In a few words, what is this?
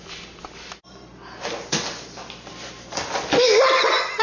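laughter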